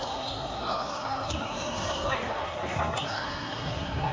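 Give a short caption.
Indoor basketball game in a large, echoing hall: a basketball bouncing on the wooden court, sneakers squeaking in short high chirps, and players calling out.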